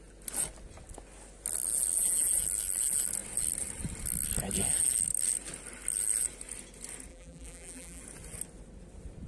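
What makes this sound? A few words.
fishing reel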